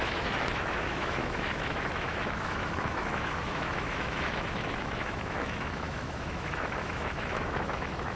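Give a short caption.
Cruiser motorcycle engine running at road speed, heard from the handlebars under heavy wind buffeting on the microphone.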